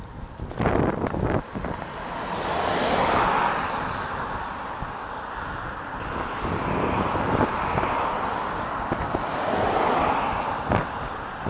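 Road traffic heard from a moving bicycle: two vehicles pass, each a swell of tyre and engine noise that builds and fades, peaking about two and a half and nine and a half seconds in. Wind on the microphone runs underneath, with a few short knocks about half a second in.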